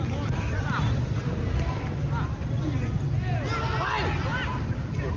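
Scattered shouts and calls of football players across the pitch, loudest about three and a half seconds in, over a steady low rumble, with a single sharp knock about half a second in.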